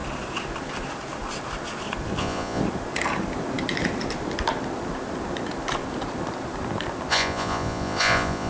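Thin card being handled and folded with faint rustles and small clicks, then a desk stapler clicking shut on the card near the end, the loudest sound, just after a smaller click.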